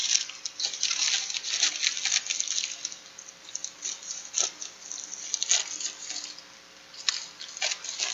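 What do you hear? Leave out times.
A plastic bubble-wrap mailer crinkling and rustling in irregular bursts with sharp crackles as hands handle and open it.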